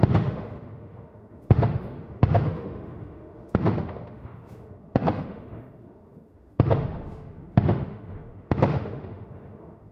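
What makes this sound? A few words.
fireworks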